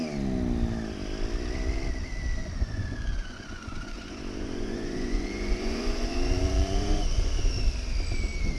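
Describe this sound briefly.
Triumph Street Triple 675R's 675 cc inline three-cylinder engine accelerating through several gears, revs climbing in about four rising pulls with a drop at each upshift.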